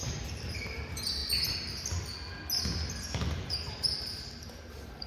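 Basketball bouncing on a hardwood court during a youth game, with repeated dull thuds, a few sharper strikes about two and a half seconds in, and short high squeaks of basketball shoes on the floor.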